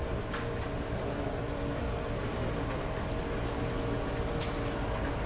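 Steady machine hum, with a few faint clicks.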